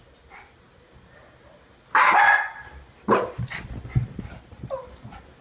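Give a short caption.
Puppies barking as they play-fight.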